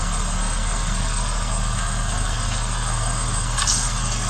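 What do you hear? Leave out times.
Mk48 narrow-gauge diesel locomotive running light, its engine note slowly fading as it moves away along the track.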